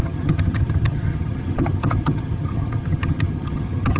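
Slow, irregular computer keyboard key presses, a handful of separate clicks, over a steady low background rumble.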